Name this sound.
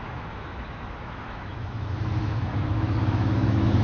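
engine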